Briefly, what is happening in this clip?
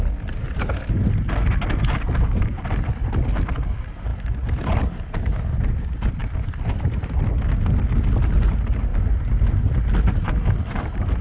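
A full-suspension BH Lynx mountain bike descending rough, rocky singletrack: the tyres and frame rattle and clatter over stones in quick, uneven knocks, under a steady rumble of wind on the microphone.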